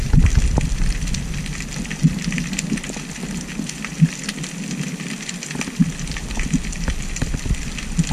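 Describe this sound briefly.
Underwater ambience picked up by a camera: a faint steady hiss with scattered sharp clicks and crackles.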